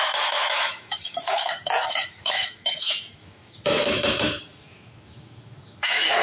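Stainless-steel mixer-grinder jar knocked against a cooking pan and scraped out with a spoon to empty the ground semolina mix into the milk: a run of metal clattering and scraping, then two louder knocks about three and a half and five and a half seconds in.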